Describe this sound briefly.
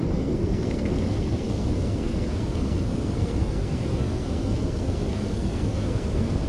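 A 50-horsepower outboard motor running steadily, pushing the boat through choppy water, mixed with water rushing past the hull and wind buffeting the microphone.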